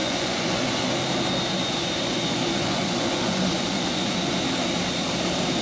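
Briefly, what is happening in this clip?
Jet engines of a four-engined Boeing 747 taxiing past: a steady loud rush with a thin high-pitched whine held over it.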